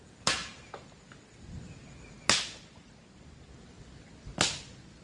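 Three sharp cracks about two seconds apart: dry branches being snapped by hand for firewood.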